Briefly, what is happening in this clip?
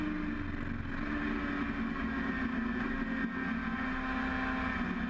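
Dwarf race car's motorcycle-based engine running hard, heard from inside the cockpit, its pitch rising and falling as the driver speeds up and slows through the course.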